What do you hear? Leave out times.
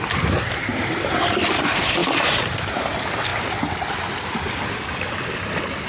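A herd of water buffalo wading through shallow water, their legs splashing and sloshing over a steady background hiss.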